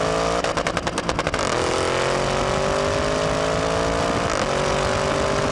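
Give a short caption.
Lamborghini Urus twin-turbo V8 with a Capristo cat-back exhaust under acceleration on board.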